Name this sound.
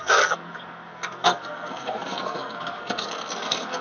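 tractor engine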